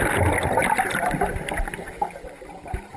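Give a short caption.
Scuba diver breathing through a regulator underwater.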